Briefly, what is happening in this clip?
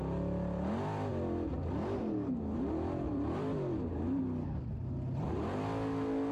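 Formula Offroad hill-climb buggy's engine revving hard, its pitch rising and falling over and over, heard from inside the cockpit.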